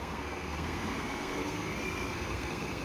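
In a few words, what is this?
bus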